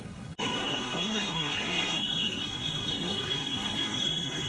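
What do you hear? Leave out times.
Many vehicle horns sounding together in a long, steady chorus over the engine and traffic noise of a passing column of cars and motorcycles.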